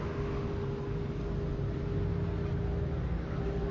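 A motorboat engine running at a constant drone, with a steady rushing noise beneath it.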